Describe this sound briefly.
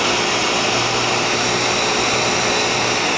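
Countertop blender running at full speed, puréeing an avocado and lime dressing until smooth.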